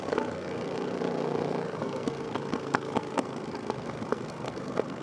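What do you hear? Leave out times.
Triumph Bonneville Scrambler 900's 900cc parallel-twin engine running under way through an aftermarket exhaust, its note steady with slight rises and falls in pitch.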